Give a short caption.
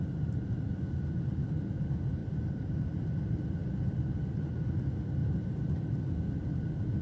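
Boeing 747 cabin noise during the climb after takeoff, heard from a window seat over the wing: a steady deep rumble of the engines and rushing air, with a thin steady high whine running through it.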